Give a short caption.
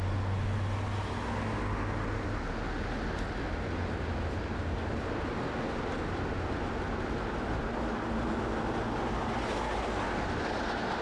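Road traffic heard from a bicycle: cars and heavier vehicles running past.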